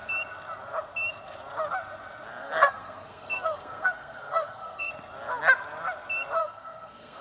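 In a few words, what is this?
goose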